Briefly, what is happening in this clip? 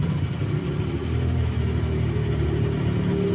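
Motor scooter engine idling steadily close by, a low even running note.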